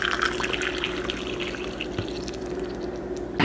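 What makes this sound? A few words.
running water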